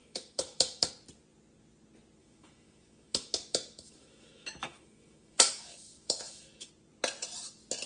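A utensil knocking and clinking against a mixing bowl in irregular strokes as creamed butter and sugar is scraped out of it. There is a lull of about two seconds soon after the start.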